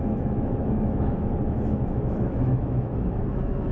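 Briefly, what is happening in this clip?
Inside a moving Scania K230UB city bus: the five-cylinder diesel engine running steadily under way, with road and tyre noise and a low rumble throughout the cabin.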